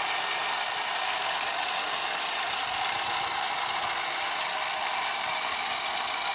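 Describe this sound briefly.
Warn 12,000 lb 12-volt electric winch powering out cable.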